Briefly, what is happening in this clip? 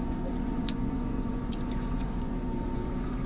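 A 90 hp outboard motor running steadily at trolling speed, a low even drone with water wash.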